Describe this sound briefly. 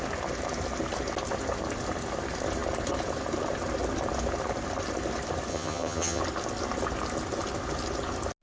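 Beef seaweed soup at a rolling boil in a stainless steel pot: steady, faint bubbling with scattered small pops.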